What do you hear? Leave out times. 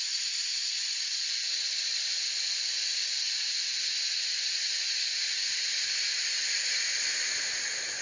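Compressed air hissing steadily out of air-suspension bags as they are dumped through the valve, letting the truck settle.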